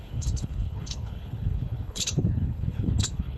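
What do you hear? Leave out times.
Palm squirrel eating paddy grains.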